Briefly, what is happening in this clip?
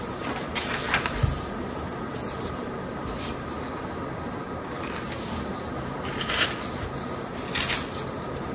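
A sheet of paper being folded and creased by hand on a tabletop: short rustling, rubbing strokes as fingers press and run along the folds.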